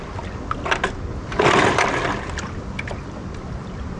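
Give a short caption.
1949 Kiekhaefer Mercury KE7H two-stroke racing outboard being pull-started over and over.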